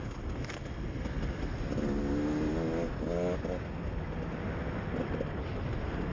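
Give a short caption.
Off-road dirt bike engine being ridden hard, its pitch climbing and falling again and again as the throttle opens and closes through the gears, with brief drops where the throttle is shut off.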